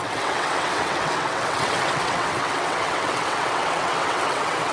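Fountain jets splashing into a shallow pool: a steady rush of falling water that swells slightly in the first second and then holds even.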